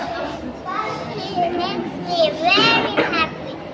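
Young children's high-pitched voices speaking, with a girl's voice in front and other small children's voices around it.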